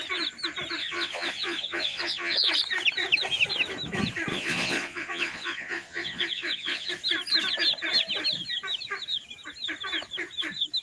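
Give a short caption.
Many baby chicks peeping in a dense chorus of rapid, high, short calls.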